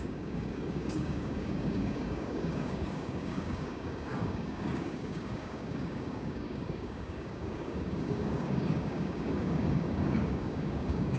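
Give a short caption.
Freight train's tank cars rolling steadily past: continuous rumble of steel wheels on rail with clickety-clack, and scattered sharp clicks as wheels pass over the joints.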